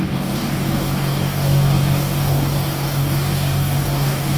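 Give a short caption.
Miele Novotronic W715 front-load washing machine tumbling a water-laden duvet on a rinse, its drum motor humming steadily.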